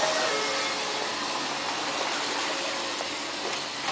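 Electric commuter train slowing to a stop beside the platform: a steady whine dies away about half a second in, leaving an even rolling hiss that slowly eases off.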